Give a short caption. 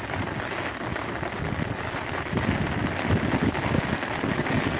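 Steady rain falling on pond water and grass, with an uneven low rumble underneath.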